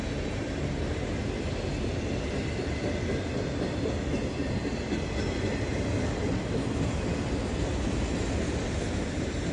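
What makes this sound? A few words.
freight train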